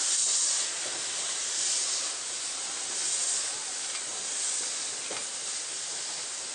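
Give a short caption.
Narrow-gauge steam locomotive getting under way with its cylinder drain cocks open.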